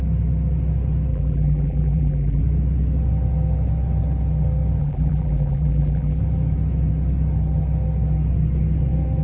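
Harvest machine's diesel engine and drive running steadily, heard from inside the cab as a deep rumble, with a faint whine coming and going above it.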